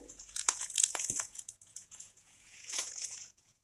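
Clear plastic bubble wrap around a tripod crinkling and rustling as it is handled and pulled open, in crackly bursts over the first second and a half and again around three seconds.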